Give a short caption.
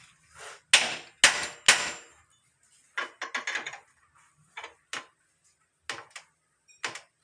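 Hand hammer striking steel rivets on a truck chassis rail: a long string of irregular, sharp metal-on-metal clanks, some ringing briefly.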